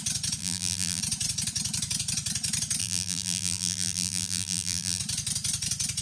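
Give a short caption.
Honda Shadow Ace V-twin motorcycle engine running steadily at idle, an even stream of exhaust pulses, on a newly fitted set of main and idle jets in its single-carburetor setup while the tune is being dialled in.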